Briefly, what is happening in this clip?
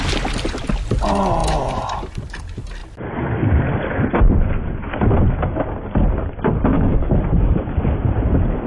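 Water splashing and knocks against a kayak as a hooked musky is fought alongside, with wind rumbling on the microphone.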